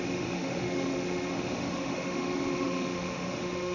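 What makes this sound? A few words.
hydraulic press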